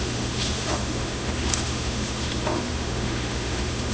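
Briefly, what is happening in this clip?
Sugar syrup for tanghulu bubbling and sizzling in a frying pan while a metal spoon ladles it over a skewer of grapes and pineapple. About four short clicks of the spoon against the pan or skewer stand out over the steady sizzle.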